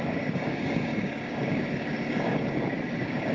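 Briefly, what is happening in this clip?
Motorcycle engine running at a steady cruising speed on a dirt road, with wind rushing over the microphone.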